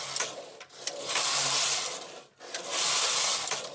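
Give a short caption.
Silver Reed punchcard knitting machine's main carriage pushed across the needle bed, knitting a row of plain stockinette.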